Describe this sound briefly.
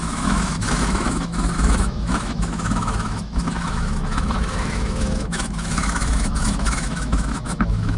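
Microfibre cloth wiping and rubbing over a wet plastic laptop screen bezel, with scraping strokes and a few light knocks as the bezel is handled. A steady low mechanical drone sounds underneath, from construction machinery outside.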